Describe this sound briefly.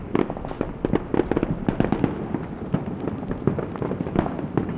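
Many fireworks and firecrackers banging and popping at once across a city, irregular and overlapping.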